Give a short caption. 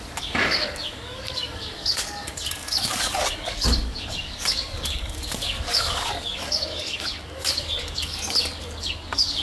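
Farmyard birds: chickens clucking and birds chirping in many short, repeated calls, with a few sharp knocks.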